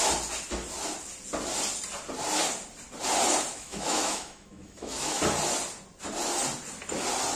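Soft rubbing and scraping of fingers pressing and sliding the iPad 7's charging-port flex cable over the board's connector pads, in a string of short swells about one a second.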